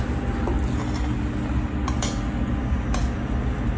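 A few faint clicks of a metal spoon against a glass bowl as whipped cream is scooped out, the sharpest about halfway through, over a low steady room hum.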